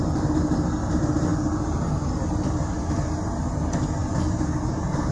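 Heavy truck running steadily, heard from inside the cab as it drives on a sandy road: an even engine and road drone with no change.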